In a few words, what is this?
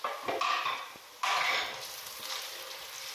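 frying food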